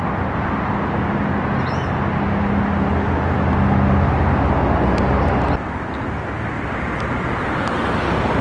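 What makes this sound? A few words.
traffic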